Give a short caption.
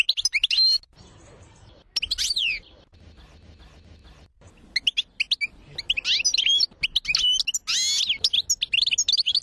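European goldfinch singing: bursts of quick twittering and tinkling notes separated by short pauses.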